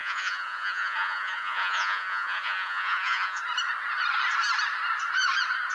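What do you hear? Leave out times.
A large flock of greater white-fronted geese calling as they come in to roost.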